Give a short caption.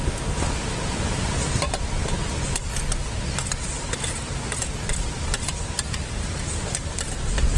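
Wood fire crackling under a pan of simmering broth, with a steady hiss and scattered sharp clicks.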